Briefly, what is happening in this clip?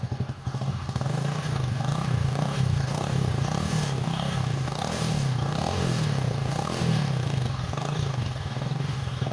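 A few faint clicks.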